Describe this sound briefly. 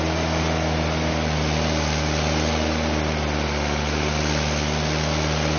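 Mahindra 575 DI tractor's four-cylinder diesel engine labouring to pull a heavily loaded trailer through soft sand.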